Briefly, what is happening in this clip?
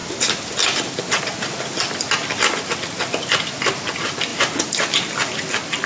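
Raw garlic cloves being bitten and chewed.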